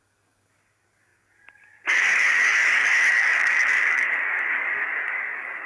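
Thunderclap from a lightning strike, through a security camera's microphone: a sudden, very loud crack about two seconds in, after near silence, then a harsh rumble that slowly fades.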